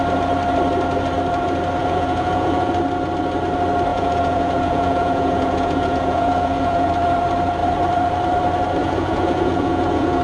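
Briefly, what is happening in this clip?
John Deere 6600 tractor running steadily under load, driving a PTO-powered rotary harrow and seed drill through the soil, with a steady high whine over the engine hum.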